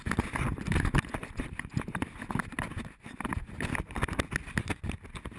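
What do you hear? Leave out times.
Handling noise on the camera's microphone: dense, irregular rubbing and knocking as the covered camera is jostled.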